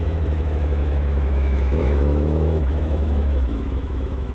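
Kawasaki ZX-10R's inline-four engine running at low speed in city traffic, a steady low rumble as the bike rolls and slows.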